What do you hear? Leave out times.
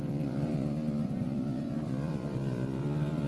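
Small motorcycle engine running hard under load with its pitch wavering up and down as the throttle is worked, the bike straining to get through deep mud.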